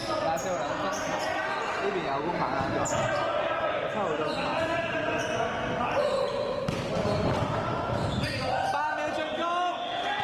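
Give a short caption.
Basketball game in play in a large echoing gym: a ball dribbled on the court floor with repeated bounces, sneakers squeaking on the floor in a few spots, and players' voices calling out.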